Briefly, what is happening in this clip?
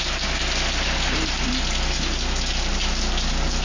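Heavy rain falling steadily outside an open garage, a dense hiss of drops, heard from inside.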